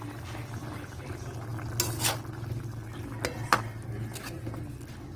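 A utensil stirring chicken curry in a metal pan, knocking and scraping against the pan several times, over a steady low hum.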